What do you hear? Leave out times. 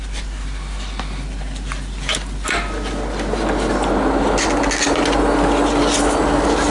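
A cardboard box being handled and opened by hand: the cardboard rubs and scrapes.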